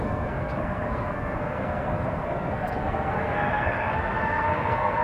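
Jet airliner engines running with a steady rumble and a thin whine. A higher whine rises slowly in pitch and grows louder through the second half.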